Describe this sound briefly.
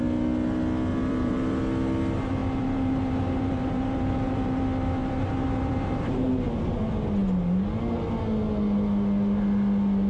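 Honda K24 2.4-litre inline-four in a mid-engined Toyota MR2, heard from inside the cabin while it is driven hard on a race track. The engine runs at high revs, its pitch climbing slowly.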